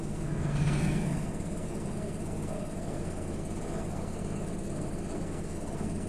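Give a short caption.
Whirlpool washing machine running with a steady, even motor hum in the last minute of its programme.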